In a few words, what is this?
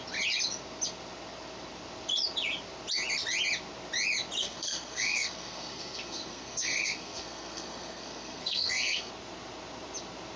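bird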